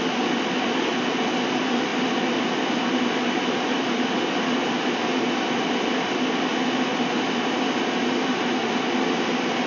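A steady mechanical whir with a constant low hum, unchanging throughout.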